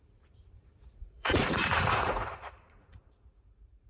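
A .45-caliber Kibler Southern Mountain flintlock rifle fires a single shot about one and a half seconds in, loaded with 50 grains of homemade hay-charcoal black powder. A faint click comes just before the report, and the shot echoes and dies away over about a second. The charge goes off promptly, firing fine.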